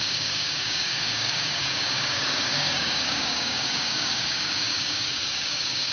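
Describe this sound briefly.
Steady hiss of outdoor background noise with a thin, steady high-pitched tone over it; no distinct event stands out.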